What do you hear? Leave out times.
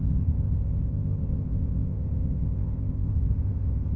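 V/Line VLocity diesel railcar heard from inside the carriage while running: a steady low diesel engine drone over wheel-on-rail rumble.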